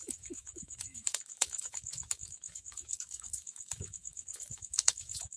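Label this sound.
fishing net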